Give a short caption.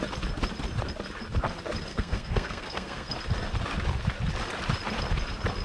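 Mountain bike ridden fast over a dry dirt trail: tyres crunching over dry leaves and loose dirt, with the bike rattling and knocking over bumps.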